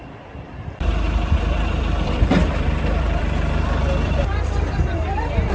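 A steady, low engine hum starts abruptly about half a second in, with people talking in the background.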